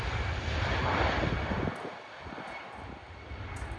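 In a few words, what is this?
jet airliner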